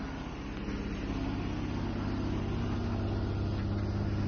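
Heavy vehicle's engine running steadily, a little louder from about a second in.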